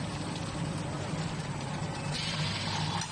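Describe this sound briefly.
Hot forging press line running with a steady machinery hum.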